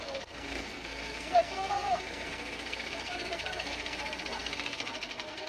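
Men's voices shouting and calling out, the loudest shout about one and a half seconds in, over the steady running of a vehicle engine that drops away near the end.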